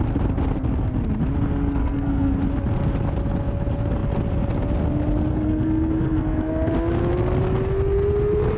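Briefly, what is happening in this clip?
Motorcycle engine heard from on board at track speed, under a heavy rush of wind on the microphone.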